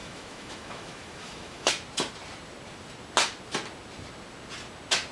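Trading cards being handled at a table: five short sharp snaps, in two quick pairs and then a single one.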